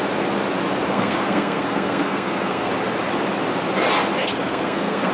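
Steady, even hiss, with a short sharp noise about three and a half seconds in and a smaller one just after.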